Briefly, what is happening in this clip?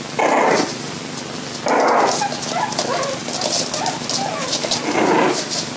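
Four-week-old Coton de Tulear puppies playing together.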